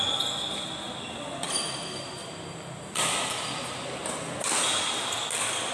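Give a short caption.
Badminton doubles rally.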